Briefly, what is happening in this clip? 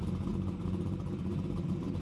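Corvette C5's LS1 V8 with a BTR Stage 3 cam, through Speed Engineering headers, an X-pipe and a Borla S-type axle-back exhaust, idling steadily, heard at the exhaust tips.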